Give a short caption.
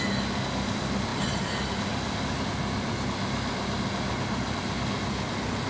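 Mobile crane's diesel engine running steadily, driving the hydraulics as the boom extends: a constant low hum with an even throb underneath.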